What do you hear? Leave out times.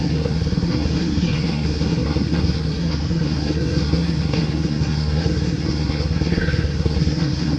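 Steady low hum of an engine running, with a few faint, short high chirps that sweep downward.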